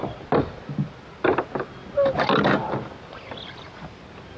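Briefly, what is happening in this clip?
Scattered knocks, taps and rustles of a person shifting and standing up on a fishing boat's deck.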